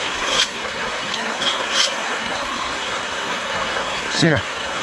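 A large knife blade scraped across a hand-held creek stone in four short strokes, about one every three-quarters of a second, while a nicked edge is sharpened on a found rock. A creek runs steadily underneath.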